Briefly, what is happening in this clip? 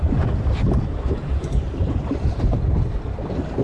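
Wind buffeting the microphone aboard a boat at sea, an uneven low rumble, with a few light clicks now and then.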